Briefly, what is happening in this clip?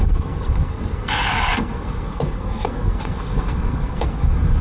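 Small clicks and scrapes of a screwdriver tightening wires into relay screw terminals on a control panel.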